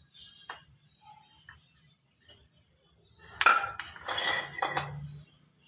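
Metal tools clinking and clattering on a tiled floor as they are handled: a few light clicks, then a burst of clatter about three and a half seconds in that lasts over a second.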